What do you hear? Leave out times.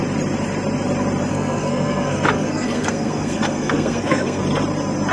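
Diesel engine of a JCB 3DX backhoe loader running steadily under load as it digs and swings its bucket.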